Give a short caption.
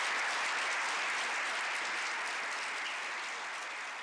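Audience applauding: a few scattered claps.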